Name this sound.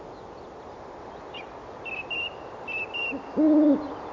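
owl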